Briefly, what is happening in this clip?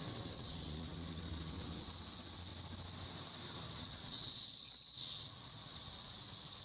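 Chorus of periodical cicadas (Magicicada, Brood XXIII).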